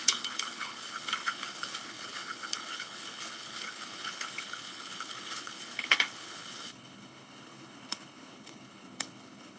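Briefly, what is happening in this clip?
Wooden spoon stirring and scraping thick chilli sambal in a non-stick pot, with irregular knocks of the spoon against the pot.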